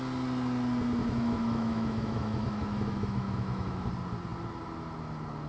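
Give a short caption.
2004 Yamaha YZF-R1 inline-four engine, fitted with Scorpion silencers, running on a dyno.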